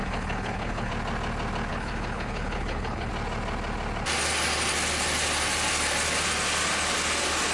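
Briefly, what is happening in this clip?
Chevrolet C10 pickup's engine running, heard from inside the cab as a steady low drone.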